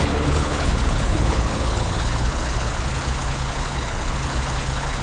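Road traffic: a motor vehicle's engine hum and tyre noise going by, slowly fading away.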